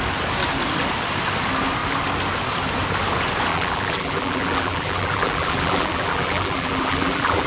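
Feet wading and splashing through ankle-deep floodwater, over a steady rush of running water and wind on the microphone.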